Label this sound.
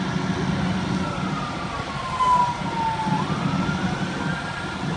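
siren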